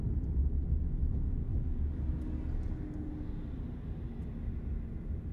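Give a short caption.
Low, steady road rumble of a car being driven, heard from inside the cabin.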